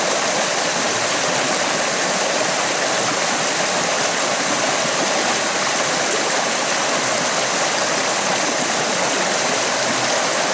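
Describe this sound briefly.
Rocky forest stream flowing over stones: a steady wash of water noise.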